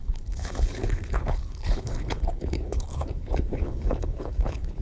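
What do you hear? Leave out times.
Close-miked mukbang eating sounds: loud, repeated crunching bites and wet chewing of crispy fried fast food.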